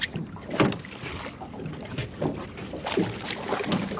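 Hooked smallmouth bass splashing at the surface beside the boat as it is netted: several short splashes over wind noise on the microphone.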